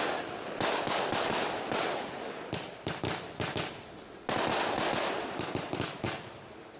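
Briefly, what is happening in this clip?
Lesli McFat 144-shot, 25 mm compound firework cake firing shot after shot in quick volleys, each launch and burst a sharp pop.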